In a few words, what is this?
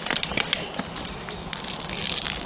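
footsteps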